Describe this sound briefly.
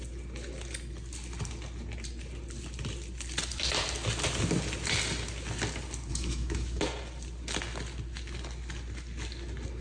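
Hands crumbling and squeezing soft, freshly pasted dyed chalk blocks, giving a continual crisp crackle as the chalk breaks apart.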